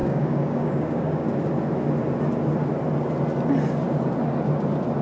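Airliner cabin noise: a steady, even, low drone.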